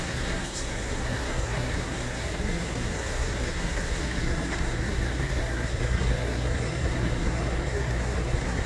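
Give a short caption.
Iveco Stralis 460 Euro 6 truck's diesel engine idling steadily.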